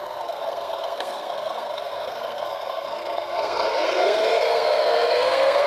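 Radio-controlled Volvo wheel loader model's motor running as it drives through mud and water. Its whine sits lower and quieter at first, then rises in pitch and gets louder from about three and a half seconds in as the model speeds up.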